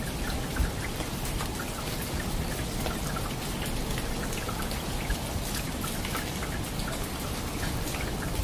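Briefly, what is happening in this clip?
Steady rain falling on rainforest foliage, with many separate drops striking close by.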